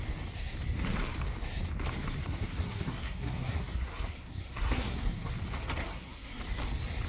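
Wind buffeting the microphone over the noise of a Transition Sentinel mountain bike being ridden fast on a dirt trail: tyres rolling on dirt, with short knocks and rattles from the bike over bumps.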